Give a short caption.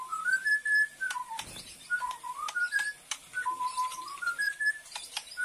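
White-rumped shama (Borneo murai batu) singing.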